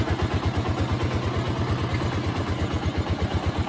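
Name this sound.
engine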